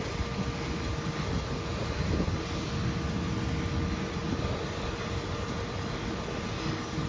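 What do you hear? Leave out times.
Steady jet engine noise from a McDonnell Douglas MD-88 taxiing past on its rear-mounted Pratt & Whitney JT8D engines, over a continuous ramp hum with two steady tones.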